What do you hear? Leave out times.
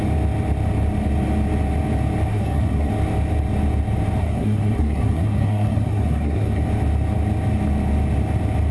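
Aeroprakt ultralight aircraft's engine and propeller running steadily at cruise power, a loud even drone heard from inside the cockpit.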